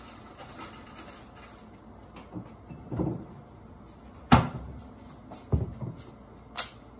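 Kitchen wall cabinet being rummaged: things moved on its shelf and its door knocking, heard as a few separate sharp knocks, the loudest about four and a half seconds in.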